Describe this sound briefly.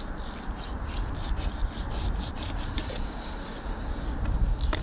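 Knife cutting and scraping raw beef off the rib bone of a tomahawk steak on a wooden cutting board.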